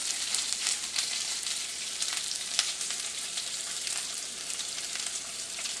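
Sliced onions sizzling in hot oil in a frying pan: a steady hiss with scattered small crackles, a little louder at the start.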